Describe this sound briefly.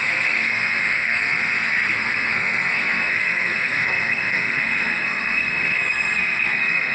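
Eight-car R160A subway train passing along the platform.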